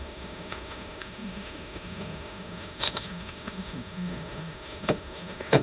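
Steady high-pitched insect chorus, with a few sharp clicks or snaps about three seconds in and twice near the end.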